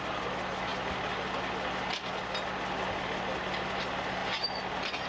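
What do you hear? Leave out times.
Broken glass clinking and cracking as a firefighter's long-handled tool knocks and pries shards and splintered wood out of a crash-damaged storefront window.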